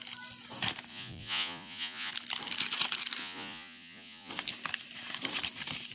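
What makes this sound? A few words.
plastic packaging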